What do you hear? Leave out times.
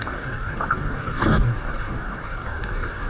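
Scuba diver breathing through a regulator underwater.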